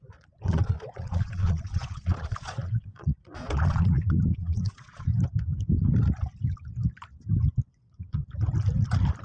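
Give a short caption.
Water lapping and trickling against a small wooden boat's hull, with wind buffeting the microphone in uneven gusts.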